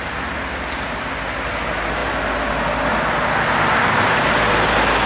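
Street traffic with a steady low rumble, as a passing vehicle swells to its loudest about four to five seconds in and then begins to fade.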